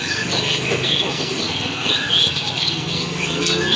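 Birds chirping in short repeated calls over a low, steady hum.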